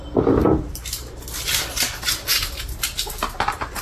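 A dog gives a short throaty grunt, then a run of quick, crisp clicks and ticks for about three seconds.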